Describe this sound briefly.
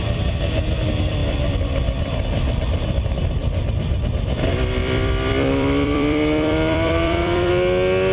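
1975 Yamaha RD350's two-stroke parallel-twin engine accelerating through the gears.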